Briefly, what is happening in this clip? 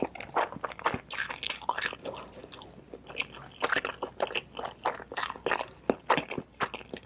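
Close-miked eating sounds: a person slurping up stir-fried instant ramen and udon noodles and chewing with wet mouth clicks.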